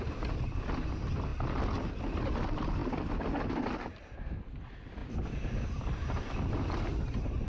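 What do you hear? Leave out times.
Mountain bike running fast down a dirt enduro trail: tyres rumbling over the ground with the bike rattling.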